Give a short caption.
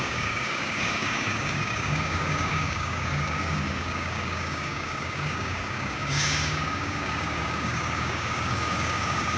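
Heavy diesel container truck running as the tractor pulls a loaded container trailer across the yard. Its engine is a steady hum throughout, broken by a few short hisses.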